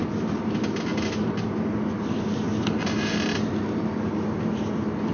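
Steady low hum and hiss of background noise, with a sharp click at the start. Faint scratchy strokes of a felt-tip marker drawing on paper come around the middle.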